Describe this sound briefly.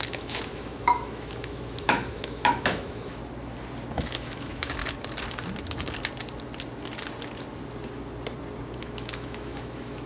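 Bakery kitchen work.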